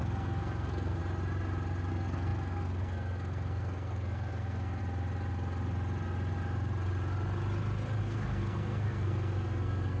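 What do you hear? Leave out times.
Side-by-side utility vehicle's engine running as it drives, a steady low drone.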